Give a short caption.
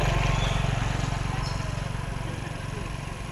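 A motorbike passing close by.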